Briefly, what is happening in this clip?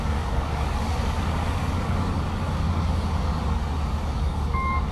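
Loader-mounted Larue D50 snow blower and the heavy engines of the loader and truck, a steady low rumble.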